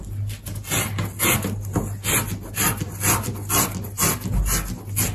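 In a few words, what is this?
paper tearing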